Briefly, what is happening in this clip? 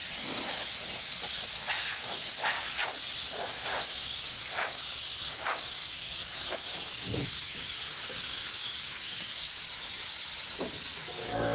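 Air-powered disc grinder sanding an aluminum boat hull: a strong hiss of air with a high whine that wanders up and down.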